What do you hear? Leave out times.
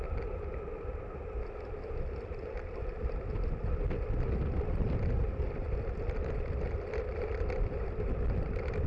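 Wind buffeting the microphone of a bike-mounted camera on a moving road bike, with a steady rumble of tyres on tarmac beneath it.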